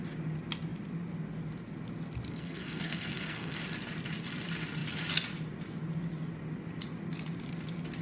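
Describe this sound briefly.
Bar soap scored into a fine grid crumbling into small cubes as a blade cuts through it: faint, irregular crackling and crunching in clusters, over a steady low hum.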